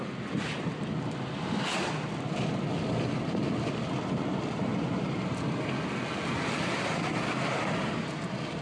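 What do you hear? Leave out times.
Steady road and wind noise inside a moving car's cabin.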